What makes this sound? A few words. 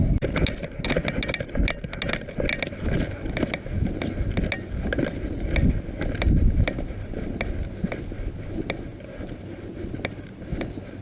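footsteps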